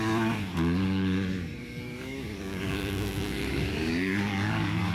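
Motocross bike engines revving hard, their pitch climbing and dropping again and again as several bikes run at once.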